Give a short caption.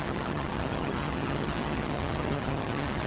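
Whitewater rapids rushing, a steady loud wash of churning river water.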